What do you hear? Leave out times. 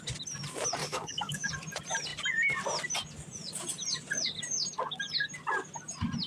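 Aseel chickens clucking and chirping in a wire-mesh coop, with many short, high chirps throughout. Scattered sharp knocks are heard.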